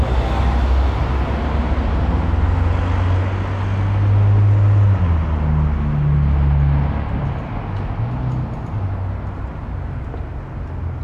Berlin: Vermessungspunkt Friedelstraße / Maybachufer - Klangvermessung Kreuzkölln ::: 27.10.2010 ::: 14:57
Berlin, Germany, 27 October